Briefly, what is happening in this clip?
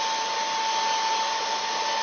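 Hand-held hair dryer blowing steadily, a rush of air with a steady whine, drying fresh paint on a ceramic piece.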